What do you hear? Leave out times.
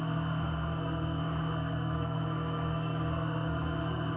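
Kawasaki Vulcan S's 649 cc parallel-twin engine running steadily at cruising speed, its note holding one pitch throughout, with a constant rush of wind and road noise.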